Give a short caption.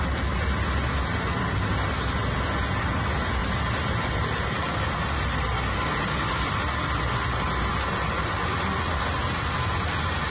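Fiber laser cutting machine cutting a steel beam: a steady hiss over a low hum, with no strikes or rhythm.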